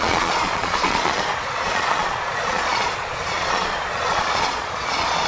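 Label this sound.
freight train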